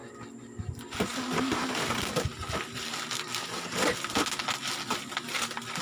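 Box cutter slicing through packing tape and cardboard on a shipping box, a dense crackling, scratching rasp with sharp ticks that starts about a second in. Near the end the cardboard flaps are pulled open with scraping and rustling.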